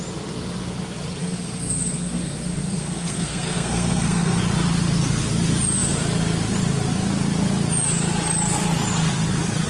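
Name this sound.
vehicle engine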